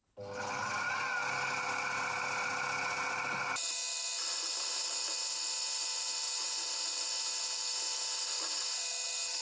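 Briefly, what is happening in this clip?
Benchtop mini mill's spindle running with a boring head cutting a hole in an aluminium block.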